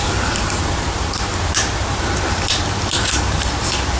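A few sharp, light clicks over a steady low hum, as a salt-soaked etching pad is worked on a stencilled steel blade to electro-etch it. The loudest click comes just before halfway, and three more follow in the next second and a half.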